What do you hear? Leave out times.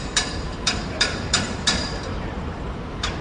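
Hammer blows on metal: sharp knocks, each with a brief metallic ring.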